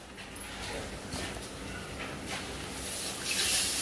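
Liquid poured from a bowl into a hot frying pan of tomato sauce, sizzling. The hiss swells up loudly about three seconds in, after a few faint handling knocks.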